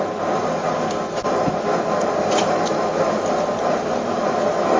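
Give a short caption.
A machine running steadily, with a faint steady high tone and a few light clicks.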